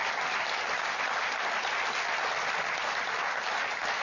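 Large audience applauding steadily, the clapping easing off near the end.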